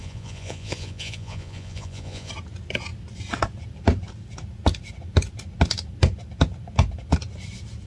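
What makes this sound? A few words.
cornstarch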